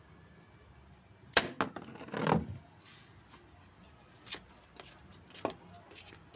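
A homemade slingshot arrow striking a plastic bottle of liquid: a sharp smack about one and a half seconds in as the arrow hits and pierces the bottle and knocks it over, a short noisy clatter just after, then several light knocks as it settles.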